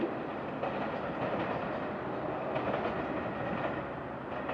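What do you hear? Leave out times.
Long Island Rail Road bilevel passenger coaches rolling past close by, the wheels clattering over the rail joints.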